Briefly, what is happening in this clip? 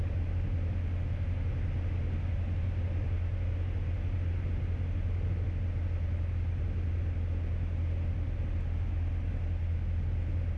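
Piper PA-28 light aircraft heard from inside the cockpit, a steady low drone of engine and airflow that does not change. The throttle is closed for a simulated engine failure during a glide approach.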